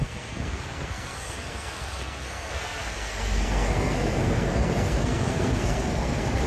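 Outdoor city street noise, a steady rushing that grows louder about three and a half seconds in.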